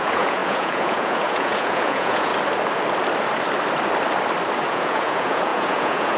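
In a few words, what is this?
river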